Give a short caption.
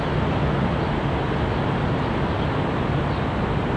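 Amtrak bilevel Superliner passenger train rolling on the rails, a steady rumble throughout.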